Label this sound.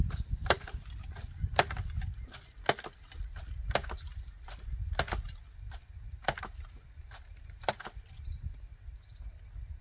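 jab planter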